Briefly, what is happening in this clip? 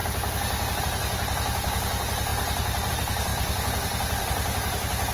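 Sawmill band saw running steadily, giving a continuous machine hum and blade noise while timber is fed through it.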